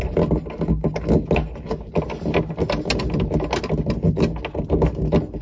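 Hand screwdriver driving the screw that holds a refrigerator's water filter head to the plastic ceiling of the compartment, with many small irregular clicks and scrapes as the screw is turned.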